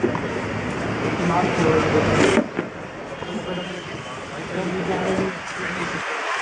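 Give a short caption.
People's voices talking outdoors at a cricket ground.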